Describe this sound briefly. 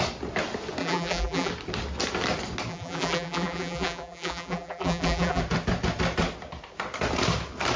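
Glaze being worked by hand in a mesh sieve and bucket during mixing: rapid, irregular scratching and clicking.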